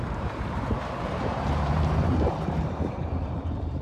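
A car's engine hum and road noise at low speed on broken asphalt, with wind on the microphone; the low engine note is strongest about two seconds in.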